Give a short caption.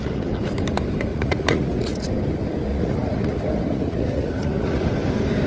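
Steady low rumble of background machinery and hall noise, with scattered clicks and knocks of small devices and bags being handled on a security-check table.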